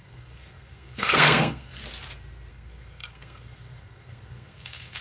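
Hands digging into loose potting soil and pressing a paperwhite bulb into a terracotta pot: one short rustling scrape about a second in, then a run of small crackling rustles near the end.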